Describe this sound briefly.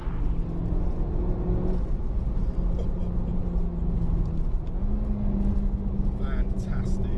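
Honda Civic Type R FK8's 2.0-litre turbocharged four-cylinder engine driven hard through the gears, its pitch climbing under acceleration and dropping at each gear change.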